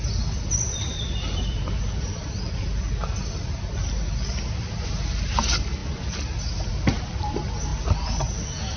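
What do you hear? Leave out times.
Outdoor ambience with a steady low rumble, scattered short high-pitched animal chirps, and a few sharp clicks or snaps.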